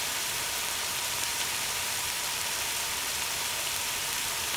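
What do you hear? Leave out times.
Ground beef with onion and peppers frying in olive oil in a pan at low heat: a steady sizzle as the water released by the meat cooks off.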